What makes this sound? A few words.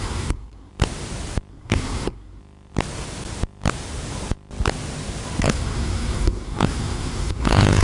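tape noise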